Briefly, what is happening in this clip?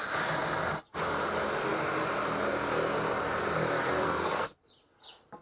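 Reciprocating saw cutting through a wooden 2x4.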